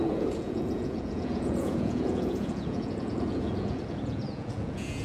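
Alstom X'Trapolis Modular electric multiple unit creeping forward at walking pace: a steady low rumble of its running gear and wheels on the track.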